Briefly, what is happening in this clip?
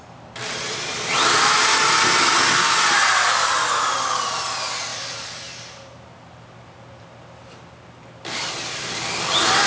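Corded electric drill boring four holes into a wood wall, one after another.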